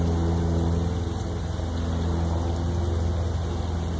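A steady, low machine hum holding one even pitch.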